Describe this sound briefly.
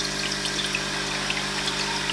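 Aquarium water trickling and splashing with many tiny pops, over a steady electric hum from the tank's pump.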